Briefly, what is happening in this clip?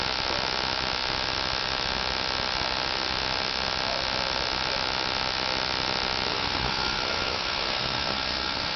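Bush-cricket (katydid) singing at night: a steady, unbroken, high-pitched buzzing hiss with no pauses.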